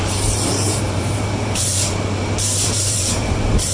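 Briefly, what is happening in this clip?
Compressed air blowing from a blow gun on a workbench air hose in several short hissing bursts, fed by the tank of a small air compressor that has shut off. A steady low hum runs underneath.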